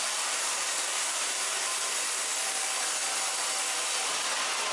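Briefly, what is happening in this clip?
Steady din of sawmill machinery, with a log saw and powered roller conveyors running and a hissing, even noise.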